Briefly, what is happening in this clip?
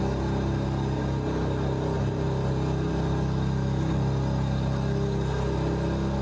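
Ferrari 430 Scuderia's 4.3-litre V8 idling steadily.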